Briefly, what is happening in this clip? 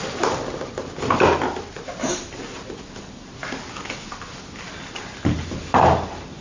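Large cardboard building blocks handled and set down by a toddler: a few short knocks and bumps.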